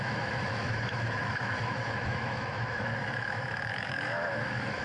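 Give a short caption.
2011 GasGas EC300 two-stroke enduro motorcycle engine running under throttle on the move, its pitch rising and falling a few times as the throttle is worked, over a steady rush of wind on the microphone.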